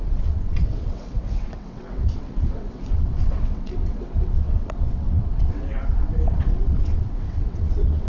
Wannsee, Deutschland - Sbahn-Stop
on track, waiting